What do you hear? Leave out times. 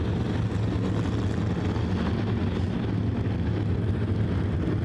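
A field of IMCA hobby stock race cars running on a dirt oval: a steady, loud drone of many engines together.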